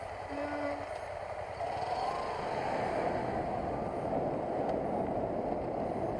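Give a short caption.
Motorcycle engine working hard under load as the bike climbs a steep dirt hill.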